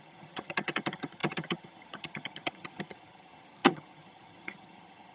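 Typing on a computer keyboard: a quick run of keystrokes, a short pause, a second run, then a single louder click just before four seconds in.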